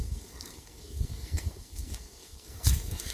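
Footsteps scuffing and thudding on dry stony ground, uneven, with a sharper knock about two and a half seconds in.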